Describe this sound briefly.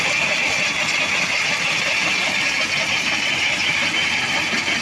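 Tractor engine running with a PTO-driven trailed corn harvester cutting and chopping dry corn stalks.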